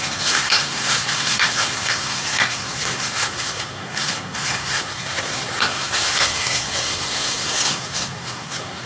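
Thin plastic bag crinkling and crackling in irregular bursts as hands handle it while shaping a raw minced-chicken patty, over a low steady hum. The crinkling dies away about eight and a half seconds in.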